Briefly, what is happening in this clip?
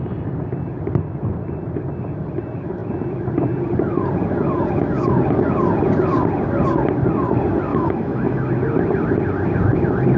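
Fireworks salute shells bursting in the distance.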